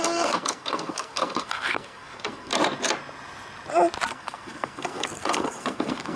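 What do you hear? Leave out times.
Plastic spinning lion-mane toy clicking rapidly as it is spun by hand.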